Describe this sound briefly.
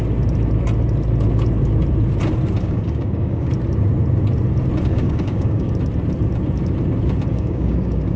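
Truck diesel engine running at road speed, heard inside the cab as a steady heavy drone.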